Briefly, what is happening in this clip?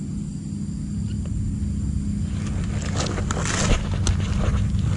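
Motor scooter engine idling with a steady low hum.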